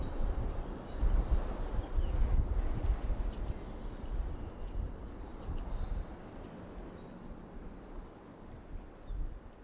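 Outdoor ambience: a steady rushing noise with a low rumble and scattered short, high chirps, fading down over the second half.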